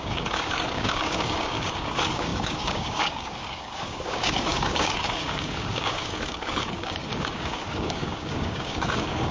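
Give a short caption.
Mountain bike riding fast down a rough gravel trail: tyres rolling over loose stones, with frequent rattles and knocks from the bike over bumps, under steady wind noise on the microphone.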